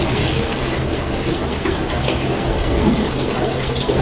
neoscenes: Flinders Street Station loo
Melbourne VIC, Australia